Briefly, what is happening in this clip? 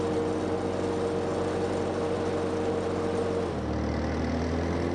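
1963 Lincoln SA-200 Pipeliner engine-driven welder running steadily in high range while a 7024 rod burns, with the crackle of the welding arc over the engine.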